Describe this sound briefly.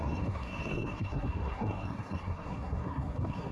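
A 7¼-inch gauge miniature train, a small locomotive hauling wooden wagons, rolling away along the track.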